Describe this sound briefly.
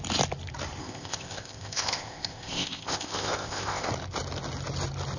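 Wire fence clips being fastened to a steel T-post with a hand tool: scattered short clicks, scrapes and crunches of wire against the post, with gravel and dry leaves crunching underneath.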